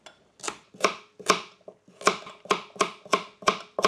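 Chef's knife chopping celery and carrots on a white plastic cutting board: about ten sharp knocks of the blade on the board, two to three a second.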